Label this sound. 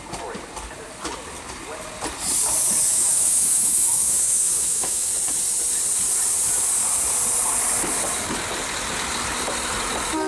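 train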